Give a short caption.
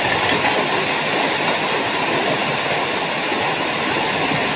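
A steady rushing hiss throughout, with a few faint clicks from a metal spoon scooping soft soursop flesh.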